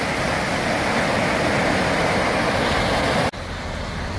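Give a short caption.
Surf breaking and washing up on a sandy beach.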